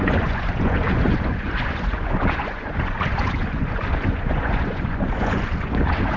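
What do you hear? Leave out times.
Front-crawl swimmers' arm strokes and kicks splashing in choppy sea, with water sloshing close up and frequent irregular splashes throughout.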